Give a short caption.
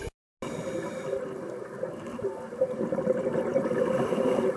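Underwater sound of a scuba diver's breathing.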